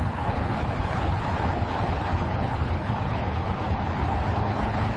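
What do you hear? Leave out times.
Steady tyre roar and wind rush from a 2002 Audi S4 driving at speed, picked up by a camera mounted low on the car's body beside the wheel.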